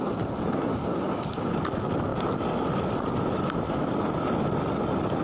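Storm wind buffeting the microphone: a steady rushing noise with a few faint ticks.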